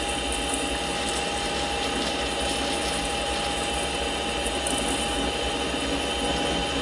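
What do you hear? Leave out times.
Mini lathe running at a steady speed with a steady whine while a spring-mounted parting blade cuts off a 1-1/4 inch 1018 steel rod under hand feed.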